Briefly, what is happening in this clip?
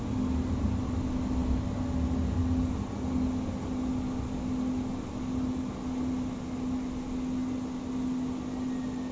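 Siemens S200 light rail vehicle running, heard from inside the car: a steady hum throughout.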